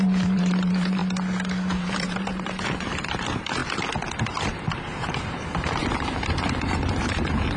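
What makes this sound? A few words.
crackling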